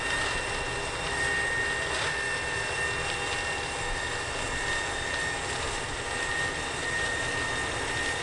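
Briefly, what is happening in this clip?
Tractor and trailed potato harvester running steadily: engine rumble with a steady high-pitched whine on top.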